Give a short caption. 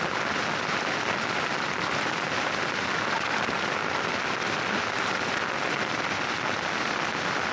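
Heavy rain falling, a steady dense hiss that eases slightly in level as it goes on.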